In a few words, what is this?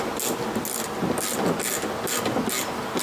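ratchet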